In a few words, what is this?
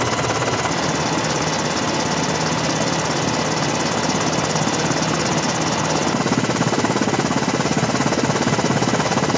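helicopter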